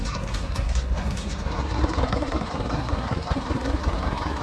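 A 1923 Ruston Hornsby Model IP 5 hp stationary engine running with a rapid, regular mechanical clatter. About one and a half seconds in, the sound changes to the steadier, busier running of a small engine-driven generator set.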